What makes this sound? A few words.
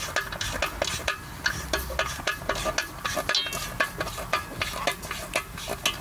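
hose reel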